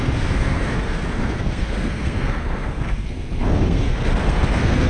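Rushing airflow buffeting the onboard camera's microphone of an electric RC glider in flight, a steady noise strongest in the low end, with no motor tone heard.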